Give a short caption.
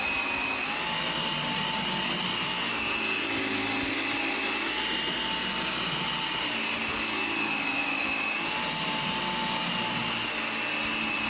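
G-Tech AirRam 2 cordless upright vacuum cleaner running steadily, heard close up from the machine itself.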